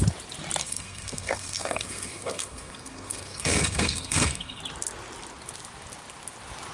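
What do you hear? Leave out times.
Knocks and clatters of a house door being opened and a glass storm door banging.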